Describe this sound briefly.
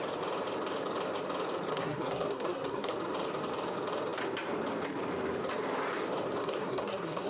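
Powered log splitter running steadily while logs are driven through its steel wedge.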